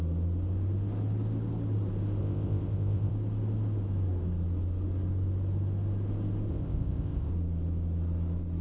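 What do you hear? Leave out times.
Cummins ISL diesel engine of a 2006 Orion VII transit bus idling with a loud, deep, steady rumble.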